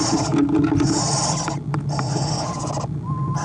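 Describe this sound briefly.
Eastern screech owls in a nest box.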